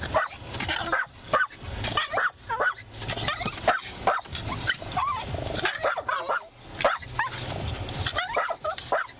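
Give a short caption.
Dog barking and yipping over and over in quick, irregular runs inside a car as it snaps at the windshield wipers sweeping back and forth.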